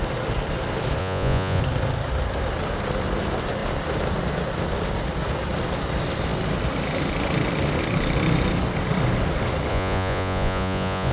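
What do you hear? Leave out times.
A motor vehicle running.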